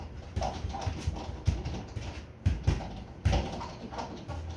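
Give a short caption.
Boxing gloves striking a sideways double-end bag (a kangaroo bag), with many quick, irregular punches in short flurries and the bag rebounding between hits.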